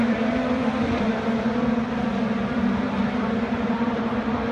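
Engines of IndyCar race cars on the circuit, a loud drone that holds a steady pitch, dipping slightly about two seconds in.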